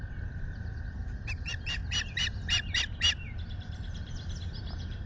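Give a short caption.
An osprey calling at the nest.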